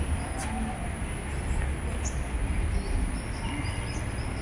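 Outdoor pond-side ambience: a steady high-pitched insect drone with a few short, faint bird chirps over a low background rumble.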